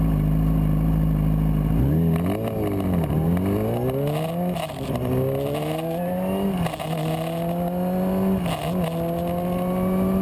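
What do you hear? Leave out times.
Motorcycle engine idling steadily.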